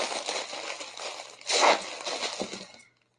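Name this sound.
plastic bag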